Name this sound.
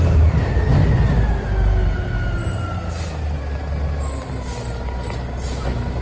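garbage truck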